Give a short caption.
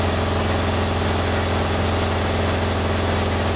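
Whirlpool front-loading washing machine on its spin cycle: the drum spins at a constant speed with a loud, steady hum and whir.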